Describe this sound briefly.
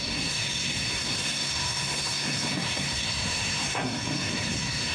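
Freight train of flatcars loaded with steel coils rolling past as it rounds a curve, its wheels squealing steadily in several high tones over the low rumble of the cars.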